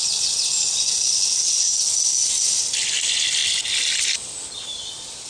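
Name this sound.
pouring rice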